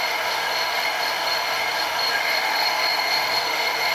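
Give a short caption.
Sound decoder in an OO gauge model of a Northern Ireland Railways class 111 diesel locomotive playing a steady diesel engine idle through the model's small speaker, thin and trebly.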